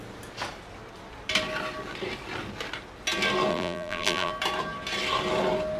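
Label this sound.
stirring spoon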